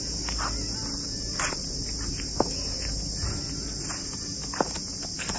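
Steady high-pitched buzzing of insects, an unbroken shrill drone, with a few faint short ticks over it.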